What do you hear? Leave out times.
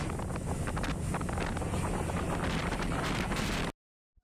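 Wind buffeting the microphone over the low rumble and rush of road noise from inside a moving vehicle on a highway, with gusty irregular buffets.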